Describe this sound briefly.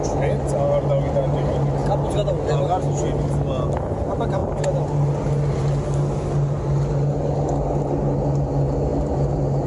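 Steady low drone of a car's engine and road noise, heard from inside the cabin while driving.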